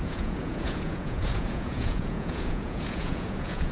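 Footsteps crunching through dry leaf litter and brushing through undergrowth, about two steps a second, over a low rumble of wind buffeting the microphone.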